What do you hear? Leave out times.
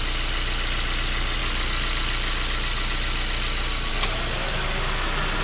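Honda S2000's 2.2-litre inline-four idling steadily, heard from just above the open engine bay.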